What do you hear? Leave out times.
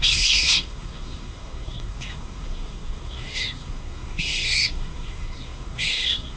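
A fledgling starling begging from its parent.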